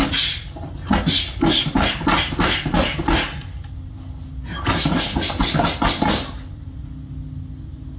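A quick run of sharp knocks and thumps, the loudest about three seconds in, then another cluster about four and a half seconds in. A faint steady low hum lies underneath.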